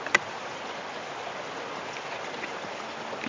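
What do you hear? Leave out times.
A steady, even rushing hiss, like running water.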